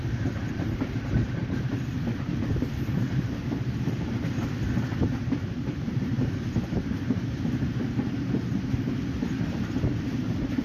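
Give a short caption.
Sukkur Express passenger train running at speed, heard from a coach window: a steady, loud running noise of the wheels on the rails, strongest in the low range.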